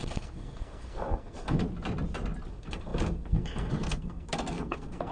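Handling noise: a clear plastic bag crinkling, then Commodore 64 motherboards knocking and scraping against each other as they are shuffled upright in a cardboard box, an irregular run of clicks and knocks.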